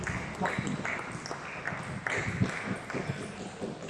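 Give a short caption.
Table tennis balls clicking off bats and tables, a scattered, irregular string of short sharp taps, with voices murmuring underneath.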